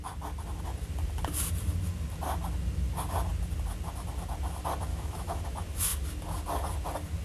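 Medium nib of a BIC fountain pen writing on Rhodia dot-pad paper: a run of short, light scratching strokes as a line of handwriting goes down. A steady low hum sits underneath.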